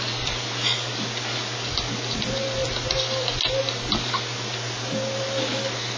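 Light, irregular clicks of rubber bands being stretched and snapped onto the plastic pegs of a Rainbow Loom, one sharper click about three and a half seconds in, over a steady low hum.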